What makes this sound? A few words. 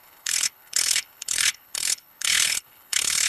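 chisel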